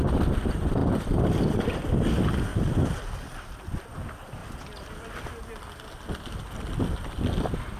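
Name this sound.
wind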